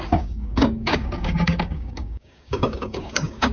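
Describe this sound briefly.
Short plastic clicks and knocks as the drain hose and pop-up drain stopper are handled.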